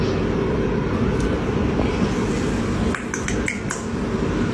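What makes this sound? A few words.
cat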